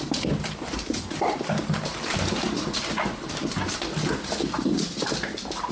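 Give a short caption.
Puppies playing together: irregular clicks, taps and scrabbling of small paws and claws, with a few brief dog whimpers and growls.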